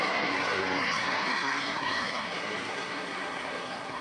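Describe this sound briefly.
Paramotor's small engine and propeller running overhead.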